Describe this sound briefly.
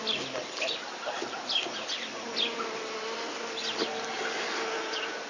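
A flying insect buzzing close by.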